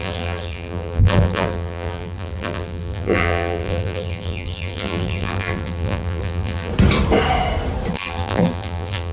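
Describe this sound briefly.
Scattered small clicks and snips of hand tools on thin thermostat wire, with rustling of gloved hands handling the wires and connectors.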